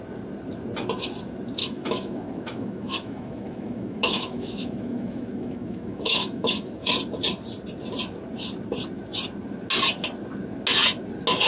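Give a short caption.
Metal teaspoon clinking and scraping against a ceramic mixing bowl while scooping drop-dumpling dough.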